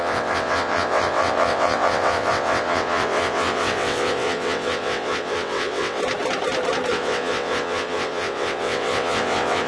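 Société Française Vierzon tractor's single-cylinder two-stroke hot-bulb engine running, with an even, rapid beat of about six firings a second.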